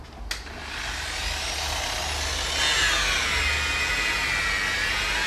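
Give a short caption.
Electric car polisher with a foam pad.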